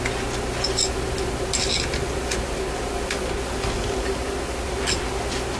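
Irregular small metallic clicks and taps as a screwdriver and fingers work a shim into the loose mounting of a Seeburg jukebox Tormat selector, the sharpest about half a second in and near the middle. A steady low hum runs underneath.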